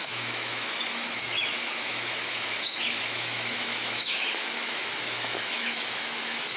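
Outdoor ambience: a steady background hiss with short, high bird chirps scattered through it every second or so, and a faint low hum that comes and goes.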